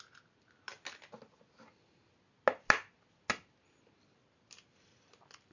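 Eggshells being cracked on the rim of a plastic bowl and pulled apart by hand: a scatter of light clicks and crackles, with three sharper cracks about two and a half to three and a half seconds in.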